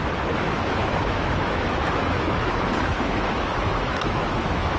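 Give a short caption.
Creek water rushing over rocks in a shallow riffle: a steady rush, with a couple of faint ticks.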